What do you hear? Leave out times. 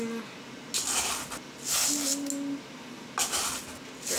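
Dry rice grains poured from a measuring cup into a strainer in a series of short pours, each a brief rattling hiss of falling grains.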